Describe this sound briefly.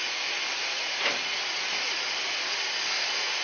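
Steam locomotive with a steady hiss of steam.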